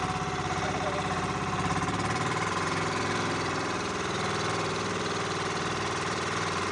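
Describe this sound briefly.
Boat engine running steadily.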